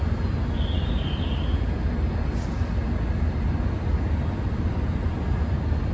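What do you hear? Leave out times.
Steady low rumble of railway station ambience.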